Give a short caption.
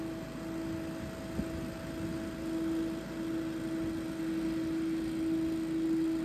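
Billy Goat P2000 stand-on leaf blower running hard, a steady whine over a broad rush of engine and air.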